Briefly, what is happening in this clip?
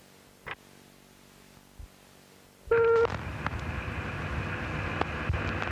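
Telephone ringing tone heard down the line.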